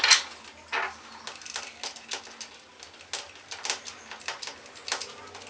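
Small plastic faucet cartridge parts clicking and tapping as they are handled, fitted together and set down on a table. There are a couple of louder knocks near the start and about half a second in, then scattered light clicks.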